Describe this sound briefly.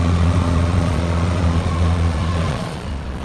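Side-loading garbage truck's diesel engine running steadily.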